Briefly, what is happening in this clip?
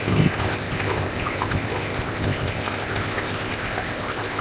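Shallow rocky creek flowing steadily over stones and riffles, a constant babbling rush of water.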